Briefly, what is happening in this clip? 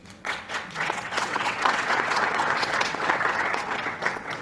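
An audience applauding.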